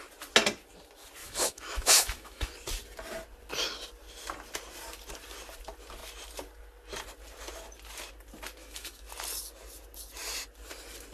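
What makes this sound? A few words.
wood scraping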